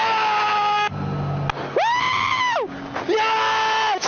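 A racing driver screaming in celebration over his team radio: three long, high-pitched yells, each rising at the start and falling away at the end, over the radio's hiss.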